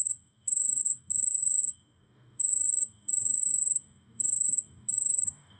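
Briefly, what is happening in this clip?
Cricket singing with its forewings held raised.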